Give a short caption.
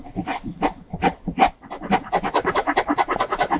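Ballpoint pen scratching across paper while sketching and hatching a drawing.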